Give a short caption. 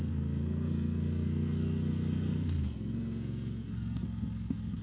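2021 Triumph Speed Twin 1200's parallel-twin engine running through British Customs Turnout exhaust tips while riding.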